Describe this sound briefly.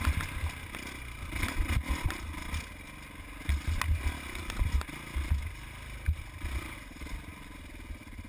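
Dirt bike engine running and revving as the bike climbs rocky single track, with clattering and a few sharp knocks as it rides over rocks.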